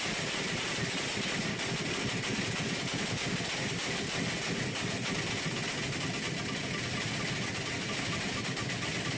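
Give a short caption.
Dozens of large cowbells worn at the waist and swung together by rows of bell-ringers: a continuous, dense clanging din without a break.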